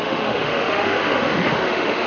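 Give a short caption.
JR West 521 series electric multiple unit running past: a steady rush of wheels on rail, with faint whining tones that slide down in pitch.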